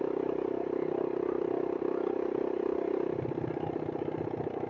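Motorcycle engine running steadily under way, heard from the rider's helmet. About three seconds in the engine note changes and takes on a more pulsing, lower tone.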